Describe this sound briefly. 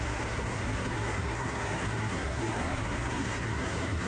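Motorboat engine running steadily under way, with wind buffeting the microphone and the hiss of the churning wake, all loud and unbroken.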